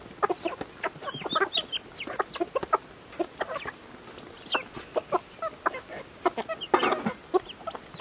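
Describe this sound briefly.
A flock of free-ranging hens and roosters clucking, many short calls one after another.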